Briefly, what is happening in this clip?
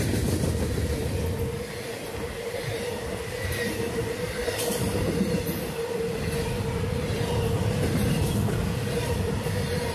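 Florida East Coast Railway freight train rolling past at close range: a steady rumble and rattle of wheels on the rail under a steady tone, with a few sharp clanks.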